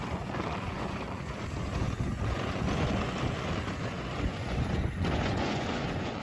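Wind buffeting the microphone and wheels rumbling on asphalt while riding an electric skateboard at speed. A faint steady whine comes in about four and a half seconds in.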